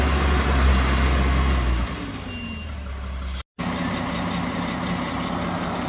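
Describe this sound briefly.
Truck engine working hard under load, building up.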